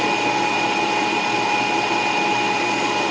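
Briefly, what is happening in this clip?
Steady whirring noise of a running motor or fan, with a faint high whine held at one pitch.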